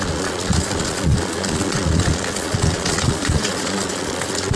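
Thick wet spice paste being smeared by hand over boiled eggs, in soft, irregular squelching smacks, with a light sizzling crackle of mustard oil heating under the banana leaf in the pan. A steady low hum runs underneath.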